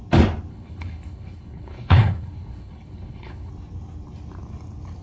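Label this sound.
thump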